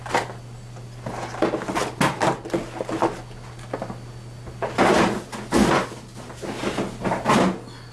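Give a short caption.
Household items being moved around and set down on a table.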